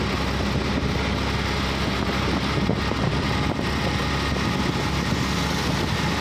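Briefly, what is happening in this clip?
Steady engine and road noise from a moving motor vehicle, with wind rushing over the microphone.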